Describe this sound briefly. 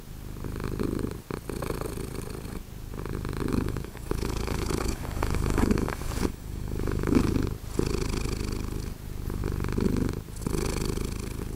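A domestic cat purring close to the microphone, the purr swelling and easing in a steady rhythm with each breath in and out.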